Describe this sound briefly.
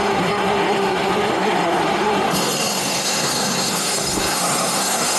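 Aluminum being tack-welded with an AC TIG arc, which buzzes in four bursts.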